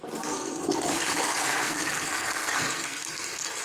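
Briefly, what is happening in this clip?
Newly installed push-button toilet flushing.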